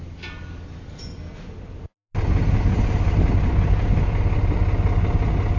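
A quiet low hum with a few light clicks and a brief squeak. Then, after an abrupt cut about two seconds in, a tractor's diesel engine runs steadily, loud and close.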